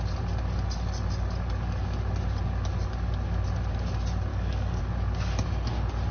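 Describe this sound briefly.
Steady low hum of a running kitchen appliance, with faint light ticks and patter as Cajun seasoning is shaken from a shaker canister onto fish fillets in a foil-lined pan.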